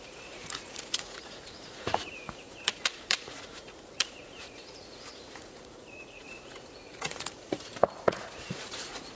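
Sparse sharp knocks and clicks of split wooden planks being leant against a tree trunk and set against one another, with footsteps on forest litter. A bird chirps faintly a few times.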